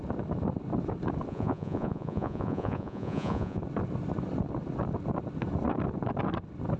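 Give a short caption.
Wind buffeting the microphone of a moving motorcycle in irregular gusts, with the motorcycle's engine and road noise running steadily underneath.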